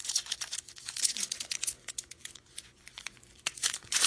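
Foil wrapper of a trading-card pack being peeled and torn open by hand, crinkling and crackling in irregular bursts.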